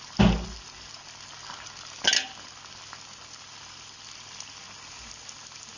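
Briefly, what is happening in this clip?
Seeni bello dough pastries deep-frying in hot oil in a metal wok: a steady sizzle.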